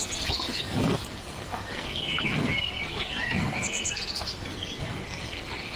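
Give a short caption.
Many small songbirds chirping and singing over one another in a busy, continuous chorus, with scattered sharp clicks.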